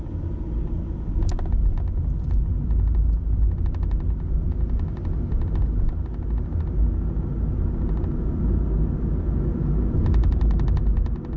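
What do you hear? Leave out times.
Car pulling away from a standstill and driving on, heard from inside the car.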